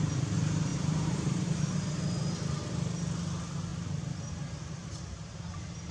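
A steady low rumble that eases off gradually over the last few seconds, with a few faint, short, high chirps above it.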